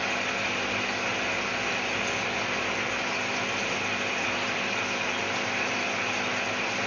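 Aquarium air pump running the tank's sponge filters: a steady hum with a hiss over it that does not change.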